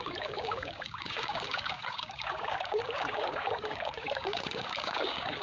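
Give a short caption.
Water sloshing and trickling around a person wading chest-deep in a muddy waterway while handling a fish and a mesh bag, with faint voices.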